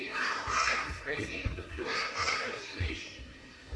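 Speech: a man's voice reading aloud, joined twice by a child's higher voice, about half a second in and again at two seconds.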